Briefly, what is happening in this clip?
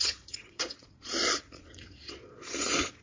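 Someone eating instant noodles from a stainless steel pot: chewing, with scattered clicks of metal chopsticks against the pot.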